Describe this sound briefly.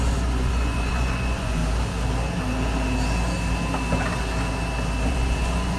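Excavator's diesel engine running steadily under load as the machine digs, a continuous low drone.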